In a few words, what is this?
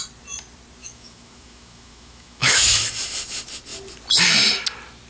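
breath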